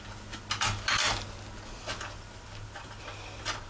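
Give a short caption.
Housing panels of a kerosene forced-air heater being handled and fitted together: an irregular run of clicks, knocks and scrapes as the top shell is seated over the rear fan guard.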